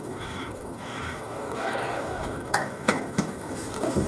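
A crow cawing faintly, then three sharp clicks about a third of a second apart near the end.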